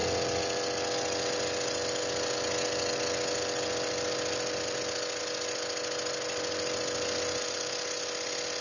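Stuart No. 4 model steam engine running fast on compressed air, its exhaust giving an even, rapid beat, over the steady buzz of an air compressor running. The engine is being run in, with oil carried through the cylinder in the air.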